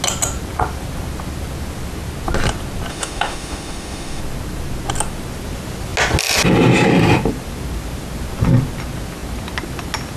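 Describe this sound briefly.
Small metal model-engine parts handled by hand: scattered clicks and light metallic knocks.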